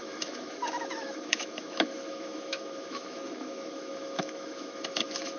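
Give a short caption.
Soft ticks and crinkles of plastic-gloved hands rolling boiled cabbage leaves, over a steady hum.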